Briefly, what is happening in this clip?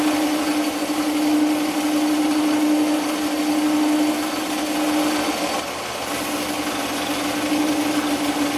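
Metal lathe running while a custom-ground high-speed steel tool bit cuts the shoulder and thread relief groove on a steel stud.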